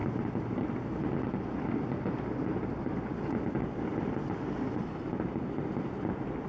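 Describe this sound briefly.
Fireworks display: a dense, continuous barrage of shells bursting, sharp bangs and crackles overlapping with no pause.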